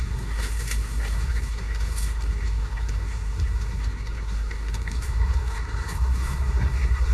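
Car engine idling, a steady low rumble heard from inside the cabin, with a faint regular ticking about three or four times a second. A sharp click sounds once, about three-quarters of the way through.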